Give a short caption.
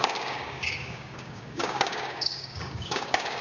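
Squash rally.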